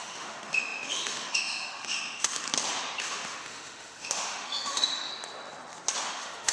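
Badminton rally in an echoing hall: sharp racket strikes on the shuttlecock about once a second, mixed with footfalls and short high squeaks of court shoes on the floor.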